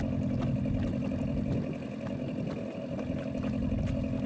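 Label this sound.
outboard motor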